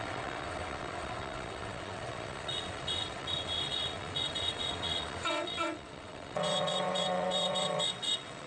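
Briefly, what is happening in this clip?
A slow convoy of farm tractors and lorries with engines running, horns honking in protest.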